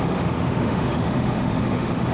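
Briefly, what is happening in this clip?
Cessna's piston engine and propeller heard inside the cockpit, a steady drone on final approach.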